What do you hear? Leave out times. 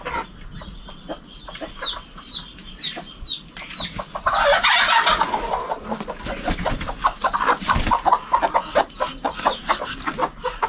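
Domestic chickens clucking.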